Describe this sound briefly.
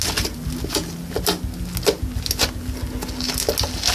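Glitter slime being stretched, squeezed and poked by hand, giving irregular sticky clicks and small pops.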